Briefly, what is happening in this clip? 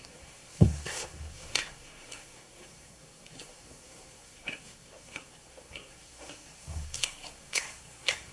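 Close-up eating sounds of a croissant topped with whipped cream: bites and chewing with soft crunches of pastry and many small wet mouth clicks.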